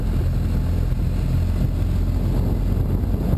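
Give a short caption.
Motorcycle riding on a road, heard from the bike itself.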